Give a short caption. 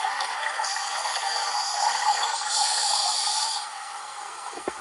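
Scuba diver breathing through a regulator underwater.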